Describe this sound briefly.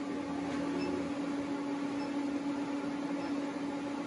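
Induction heater running at about 800 amps, heating a steel bar inside its water-cooled copper coil: a steady hum with one constant tone over an even rushing noise.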